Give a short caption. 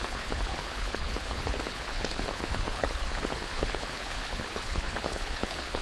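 Steady rain falling, with many individual drops striking surfaces close by.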